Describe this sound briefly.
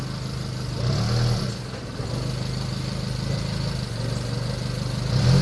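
A motor vehicle engine running steadily, its pitch rising and falling briefly several times as if revved.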